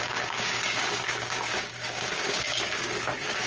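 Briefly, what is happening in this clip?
Plastic mailer bag and plastic packaging crinkling and rustling as a wrapped item is pulled out and unwrapped by hand, a steady dense crackle of small clicks.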